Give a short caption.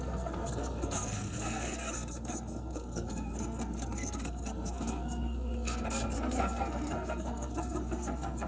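Diesel engine of heavy earthmoving machinery running steadily under work.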